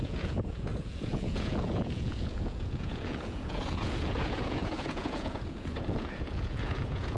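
Wind rushing over an action camera's microphone as a mountain bike descends a dirt trail at speed, with a steady low rumble from the tyres and frequent short rattles and knocks from the bike over bumps.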